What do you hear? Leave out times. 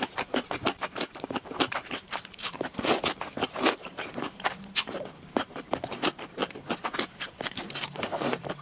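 Close-miked mukbang eating of spicy beef tripe and gongcai in chili oil: a dense, irregular run of wet crunching and chewing clicks, with a few longer slurps.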